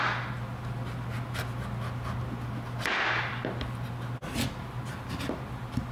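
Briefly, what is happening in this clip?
Chef's knife slicing strips of hard skin off a butternut squash, the blade knocking sharply onto a plastic cutting board a handful of times at irregular intervals, over a low steady hum.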